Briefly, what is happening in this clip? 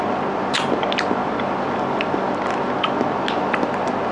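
Small crackles and clicks of a small MRE food packet being handled and worked open by hand, scattered and irregular.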